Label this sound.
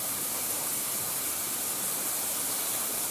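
pressure washer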